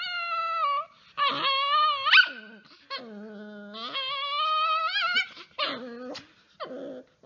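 A small dog howling, coaxed to 'sing', in long, wavering howls with a quick rising yelp about two seconds in; toward the end the howls drop lower and turn into shorter moans.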